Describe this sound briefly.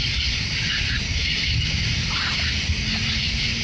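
Raccoons crunching and chewing food scattered on the ground close to the microphone, in irregular short bursts, over a steady chorus of night insects.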